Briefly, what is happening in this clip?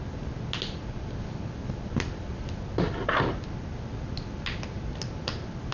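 Knockoff LEGO-style plastic building bricks clicking and snapping as they are handled and pressed together, with irregular single clicks and a couple of short rattles of pieces.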